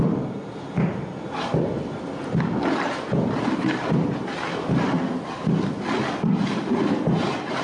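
Long-handled metal ladle stirring grated pumpkin in a large metal pan, scraping through the mass and knocking against the pan about every three-quarters of a second.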